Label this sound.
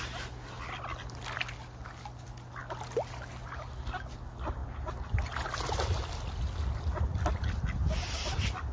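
duck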